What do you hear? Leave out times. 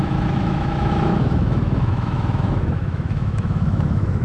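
Motorcycle engine running while riding, a steady low drone.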